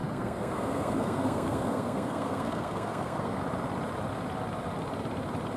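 Engines of outrigger fishing boats running at a steady pace as the boats motor in toward shore, a continuous drone.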